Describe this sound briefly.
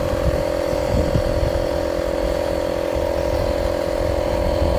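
Air compressor running steadily with a constant whine, pressurising the air-cannon launcher of a compressed-air rocket.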